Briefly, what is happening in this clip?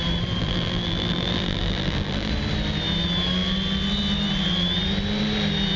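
FPV quadcopter's electric motors and propellers whining, heard from the onboard camera, the pitch wavering up and down with throttle.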